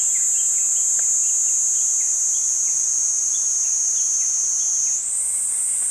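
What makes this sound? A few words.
insect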